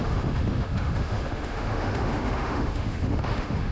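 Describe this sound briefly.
Wind noise on the microphone of a camera riding a mountain bike downhill at speed, over the steady crunch of tyres on loose gravel and the rattle of the bike over rocks.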